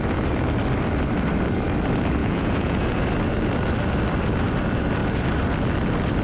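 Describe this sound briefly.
1982 Yamaha XS400 Maxim's air-cooled parallel-twin engine running under way at road speed, a steady loud drone.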